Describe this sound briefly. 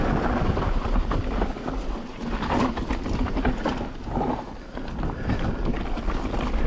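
Enduro mountain bike riding down rocky singletrack: tyres crunching over loose rock and gravel, with the bike rattling and knocking over the bumps all the way.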